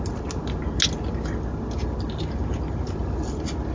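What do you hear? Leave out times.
A person biting into and chewing a breaded fried flounder sandwich close to the microphone, with small wet mouth clicks, over a low steady hum.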